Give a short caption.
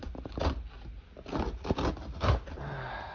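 About nine sharp knocks and cracks as the housing of an Equate warm-mist humidifier is hit and forced open.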